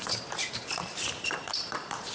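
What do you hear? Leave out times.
A table tennis rally.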